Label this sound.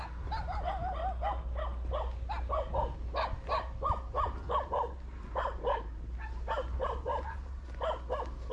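dog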